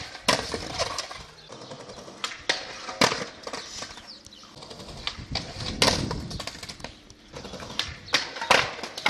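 Skateboard on paving slabs: a rough rolling noise broken by about eight sharp clattering knocks as the board slaps down and hits the ground in a bail.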